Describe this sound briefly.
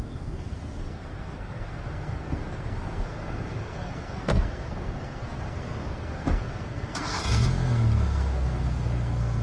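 Car engine starting and being revved, its pitch rising and falling several times as it pulls away.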